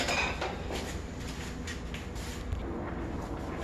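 A metal pot and cooking utensils clattering and clinking on a stovetop as the pot is handled. It is loudest in the first half second, followed by lighter clinks over a low steady hum.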